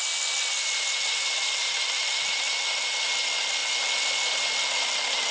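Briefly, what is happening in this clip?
A 21-volt brushless cordless 6-inch mini chainsaw running and sawing through a thin tree trunk: a steady high whine over the rasp of the chain in the wood.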